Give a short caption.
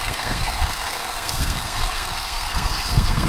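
Water rushing from a Jobe Megaflow full-flow float valve into a plastic livestock tub as it fills: a steady splashing hiss, with intermittent low rumbles.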